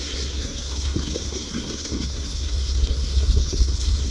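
Water gushing steadily from an outlet in a concrete wall and splashing into a pond, with a low rumble underneath.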